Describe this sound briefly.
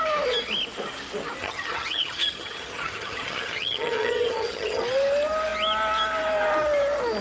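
Jungle nature-sound recording.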